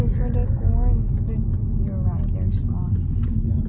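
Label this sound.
car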